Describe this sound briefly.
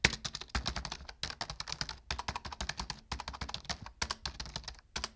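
Fast, continuous typing on a computer keyboard: a steady stream of key clicks, with a few louder keystrokes standing out now and then.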